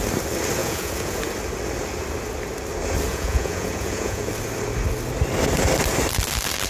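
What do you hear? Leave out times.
Standard Fireworks Emoji Fountain, a ground firework fountain, burning.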